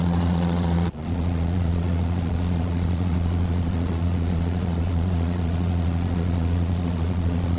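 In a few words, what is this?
boat engine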